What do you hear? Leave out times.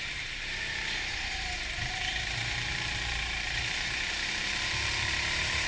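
Go-kart driven hard from on board, its motor note rising and falling as it accelerates out of corners and slows into them.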